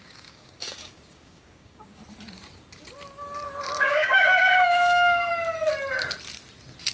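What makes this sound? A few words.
rooster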